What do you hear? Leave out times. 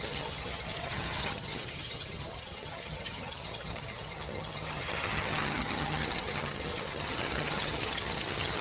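Bicycle tyres hissing over wet gravel and mud as cyclocross riders pass.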